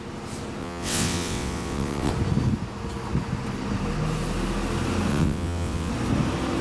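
Enviro400 double-decker bus on a Trident chassis pulling in to a stop: its diesel engine runs and grows steadily louder as it approaches. A short hiss of air comes about half a second in.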